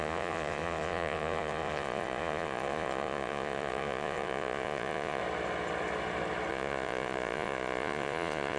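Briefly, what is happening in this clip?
Powered paraglider's paramotor engine and propeller droning steadily in flight, its pitch wavering slightly and the sound growing gradually louder as it comes nearer.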